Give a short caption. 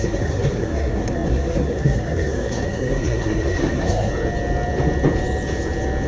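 Inside the carriage of a Class 377 Electrostar electric train on the move: a steady low rumble from the running gear and a constant high whine, with scattered light clicks.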